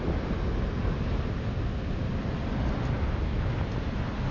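Strong wind buffeting the microphone: a loud, steady, gusting rumble.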